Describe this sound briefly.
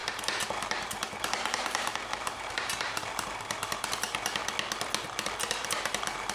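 Two metal spatulas chopping and scraping on the frozen steel plate of an ice cream roll machine, a dense run of quick metallic taps and scrapes as red dragon fruit is chopped into the cream base. A steady machine hum runs underneath.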